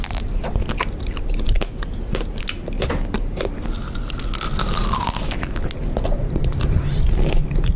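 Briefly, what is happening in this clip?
Close-miked biting and chewing of fresh strawberries: soft, juicy bites and wet mouth clicks, picked up by a pair of ASMR microphones.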